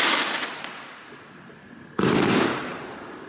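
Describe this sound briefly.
A 33-shot fan cake of comets firing in five volleys.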